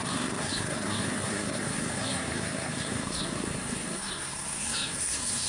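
Small birds chirping in short, repeated high notes over a steady high insect drone, with a couple of sharp clicks near the end.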